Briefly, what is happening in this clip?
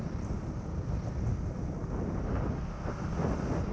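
Wind buffeting the microphone while riding along a road in the open air, over a steady engine and road-noise rumble.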